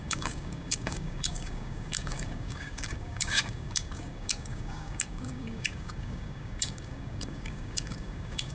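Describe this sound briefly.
Someone biting and chewing hard dalgona honeycomb candy (sugar cooked with baking soda).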